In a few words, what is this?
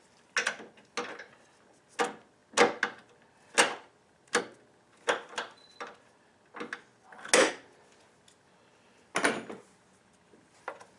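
wrench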